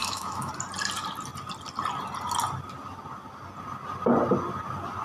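Water poured from a mug into a ceramic bowl of spice paste, splashing and trickling for about three seconds and then tailing off. A single knock comes about four seconds in.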